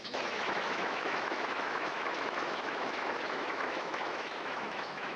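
Audience applauding: a roomful of people clapping, building from a few separate claps into full applause within the first half second and tailing off near the end.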